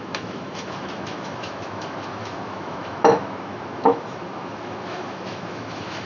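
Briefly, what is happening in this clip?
Tableware on a wooden table: a few sharp, separate clinks and knocks as bowls, a cup and spoons are set down and handled.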